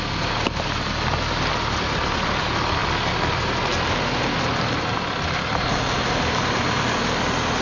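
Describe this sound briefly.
Car driving: steady engine and road noise.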